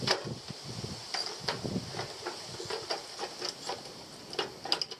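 Tin snips cutting a painted sheet-metal window drip sill: a quick, uneven series of sharp metallic snips, two or three a second, as the blades bite along the sheet.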